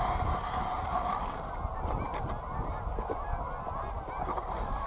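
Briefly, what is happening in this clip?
A flock of geese honking, with many calls overlapping.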